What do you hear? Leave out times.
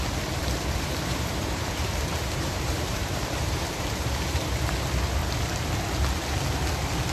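Steady rain falling on the leaves of a deciduous forest canopy, an even patter with a few sharper single drop ticks, over a low steady rumble.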